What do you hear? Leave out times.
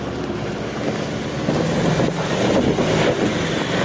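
Nissan GU Patrol 4WD's engine working under load as it climbs a steep rocky track, with knocks and crunches from the tyres on rock and loose stones.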